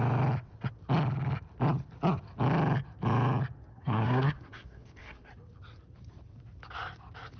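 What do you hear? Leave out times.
Finnish Lapphund puppy play-growling as it tussles with a hand, in runs of short growls separated by brief pauses.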